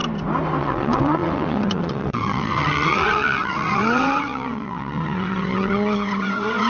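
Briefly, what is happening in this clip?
Supercar engine held at high, steady revs while spinning donuts, with tyre squeal.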